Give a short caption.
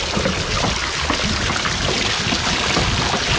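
Water from the clay pots of a bullock-driven Persian wheel pouring and splashing into a wooden trough, a steady rushing splash.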